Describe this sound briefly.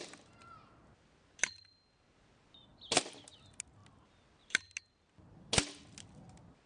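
BSA Mark IV Super Meteor spring-piston air rifle in .22 firing pellets into a CD in its case.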